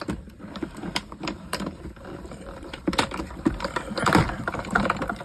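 Irregular light clicks and taps of clear plastic die-cutting plates and cardstock being handled and stacked on a craft desk, with one louder knock about four seconds in.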